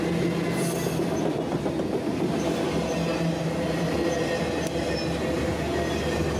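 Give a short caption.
Autorack freight cars rolling past close by: a steady rumble of steel wheels on rail, with a high wheel squeal and occasional clacks as wheels cross rail joints.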